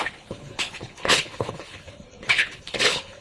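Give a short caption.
A metal spoon clinking and scraping against a cooking pot over and over, as in stirring.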